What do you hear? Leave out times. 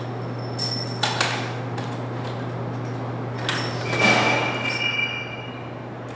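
A series of sharp metallic clanks, each ringing briefly at a high pitch.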